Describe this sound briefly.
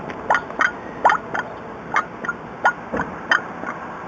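Gas bubbling through water from under an inverted glass jar.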